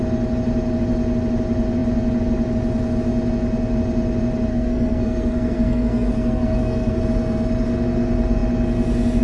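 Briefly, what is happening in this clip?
Onboard sound of an MAN Lion's City G NG 313 CNG articulated city bus with Voith automatic gearbox: a steady engine and drivetrain drone with a constant higher tone over it, holding even with no change in pitch.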